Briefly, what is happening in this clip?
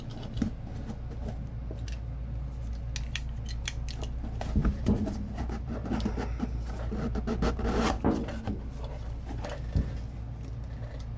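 Scattered clicks, taps and rustling from hands handling a new bathroom exhaust fan motor and its cardboard box and packaging during unboxing, over a steady low hum.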